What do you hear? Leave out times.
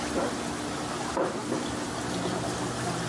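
Water trickling and splashing through the filtration of saltwater aquarium tanks, over a steady low hum.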